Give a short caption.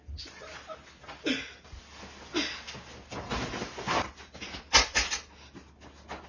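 Suitcases being shifted and lifted onto a bathroom scale: scattered knocks and thumps of hard-shell luggage.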